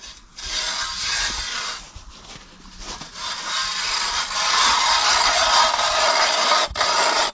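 Hand-cranked ice auger boring through pond ice: a steady rasping scrape of the spiral blade cutting. It grows louder about halfway through, with two brief breaks near the end.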